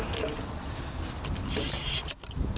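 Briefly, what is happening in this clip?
Low steady wind rumble on the microphone, with a few faint clicks and knocks scattered through it from handling a pistol and its magazines on a wooden bench.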